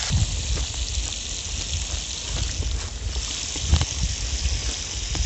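Small lambari frying in a pot of oil over a wood fire: a steady sizzling hiss with scattered faint crackles, over a low wind rumble on the microphone.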